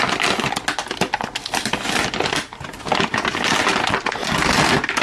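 Olive-drab foil-lined plastic ration pouch crinkling and tearing as it is ripped open by hand, with a longer stretch of dense crackling late on.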